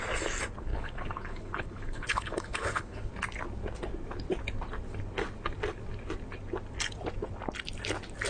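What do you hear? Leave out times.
Close-miked chewing and biting of lamb intestine sausage stuffed with lamb: wet, sticky mouth clicks and smacks throughout.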